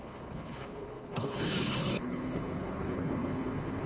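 A single sharp click about a third of the way in, followed by a short scraping hiss that stops abruptly, from the aluminium roller blind tube being handled on a table; after that only a faint steady hum.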